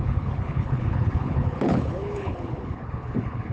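An engine running with a steady low rumble, and a single sharp clunk about one and a half seconds in.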